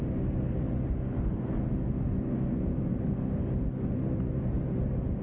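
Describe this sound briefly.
A stock Yamaha Mio scooter's single-cylinder four-stroke engine running at a steady cruising speed, mixed with wind and road noise rushing past the microphone.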